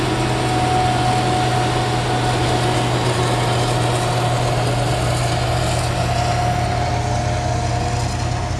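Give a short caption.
Diesel engines running: a combine harvester drives up and past close by, over the steady hum of a pickup truck's engine.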